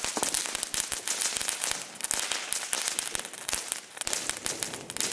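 Several Pyrotrade Mega Crackling ground fireworks burning together, giving a dense, continuous stream of sharp crackles and small pops that thins briefly about three and a half seconds in.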